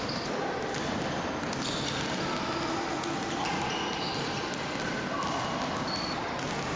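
Many basketballs being dribbled at once on a wooden gym floor, a steady jumble of bounces, with children's voices mixed in.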